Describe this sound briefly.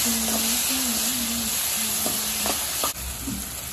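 Onions, garlic and curry leaves sizzling in hot oil in a kadai, with a metal spoon scraping and clinking against the pan as they are stirred.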